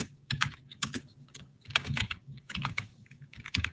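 Typing on a computer keyboard: faint, irregular keystrokes in short clusters with brief pauses between them.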